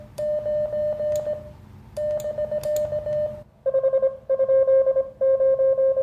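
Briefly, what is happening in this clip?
Morse code (CW) tones from a Weber Soda Pop transceiver during a two-way exchange.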